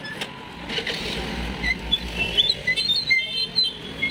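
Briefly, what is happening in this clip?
Outdoor street-market ambience.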